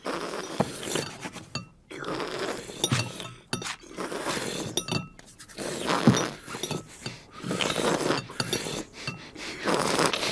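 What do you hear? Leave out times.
Spoons clinking and scraping against ceramic soup bowls in scattered faint taps, some with a short ring.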